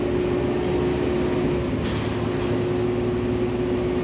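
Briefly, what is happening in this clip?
Euro 4 Scania single-deck diesel bus heard from inside the passenger cabin while driving.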